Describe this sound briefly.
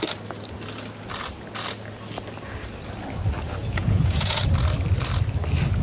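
Camera shutters clicking in rapid bursts, several firing at once.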